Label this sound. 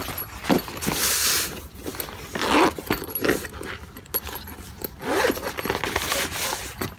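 plastic wrap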